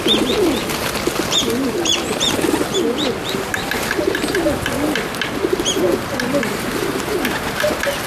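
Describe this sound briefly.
Feral pigeons cooing in low, wavering calls, with wings flapping now and then. Short high chirps of small birds break in at intervals.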